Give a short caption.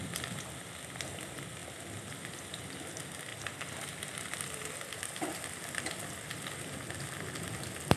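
Potatoes and sliced onions frying in oil in a steel kadai, with a steady sizzle.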